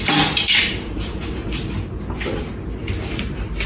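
Milk carton being picked up and handled over a mixing bowl: a few sharp clicks and taps in the first second, then faint light handling noises.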